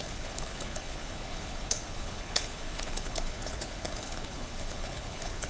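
Typing on a computer keyboard: irregular, quick key clicks, a few of them louder than the rest.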